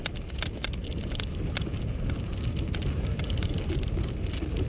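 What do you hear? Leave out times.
Mountain bike riding a dirt single-track: tyres crackling over the trail and the bike rattling over bumps, with a steady stream of small clicks.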